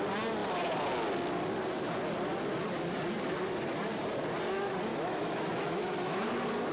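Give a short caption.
Several 250 cc two-stroke superkart engines running and revving at once, their pitches rising and falling over one another.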